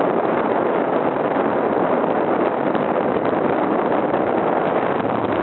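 Steady rushing noise of wind and water heard aboard a moving boat, with a brief dip near the end.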